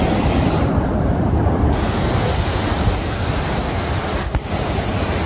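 Floodwater rushing and churning across a submerged street in a steady, unbroken wash of noise.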